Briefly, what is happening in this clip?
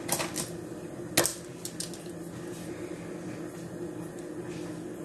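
Steady low machine hum.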